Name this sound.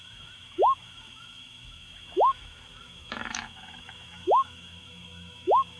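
notification sound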